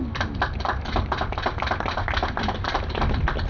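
Audience applauding: a round of distinct, irregular claps from a small crowd.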